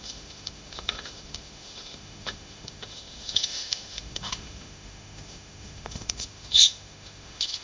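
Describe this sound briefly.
Pet parrots eating seed mix from a glass dish: scattered small clicks and ticks of beaks picking and cracking seed.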